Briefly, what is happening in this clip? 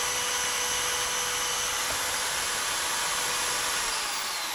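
Portable band saw with a DeWalt 14/18-tooth blade running steadily with a high motor whine.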